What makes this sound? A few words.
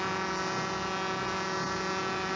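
air horn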